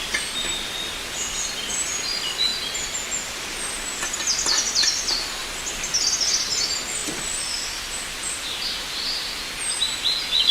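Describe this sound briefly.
Many birds chirping and calling, with short overlapping chirps and quick trills high in pitch over a faint steady hiss.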